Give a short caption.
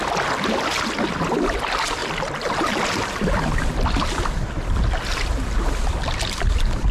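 Kayak paddle strokes splashing in a shallow river, with water rippling over a riffle around the hull and gusts of wind buffeting the microphone now and then.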